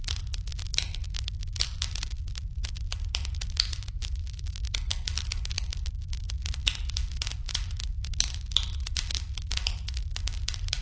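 Firewood burning in a clay brazier, crackling with a constant run of small sharp pops and snaps over a low steady rumble.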